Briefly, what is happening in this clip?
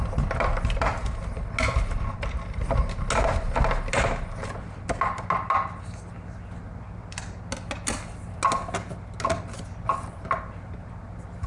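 Clear plastic cutting plates and dies clicking and knocking as they are handled and lifted at a manual die-cutting machine, with the die-cut paper pieces being pulled out. The taps come irregularly.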